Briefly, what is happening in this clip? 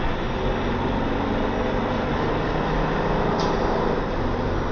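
Steady road and engine noise inside the cabin of a 2011 Honda Odyssey minivan pulling away from a traffic light and accelerating, its 3.5-litre V6 under load.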